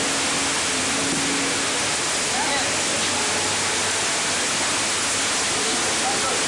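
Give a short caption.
Heavy rain pouring down, a loud steady hiss, with scattered distant shouts and voices through it.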